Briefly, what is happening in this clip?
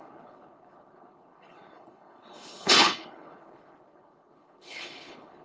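Loaded barbell's plates touching down on the floor during deadlift reps.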